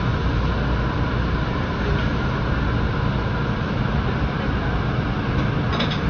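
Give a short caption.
Kintetsu 6820 series electric train standing at a station, its onboard equipment giving a steady low hum and hiss with faint steady tones. A few light clicks come at scattered moments.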